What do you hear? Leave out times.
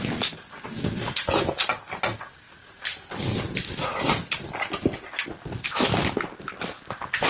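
Close-miked eating of spicy braised fish: chewing, lip-smacking and slurping, with many irregular wet clicks.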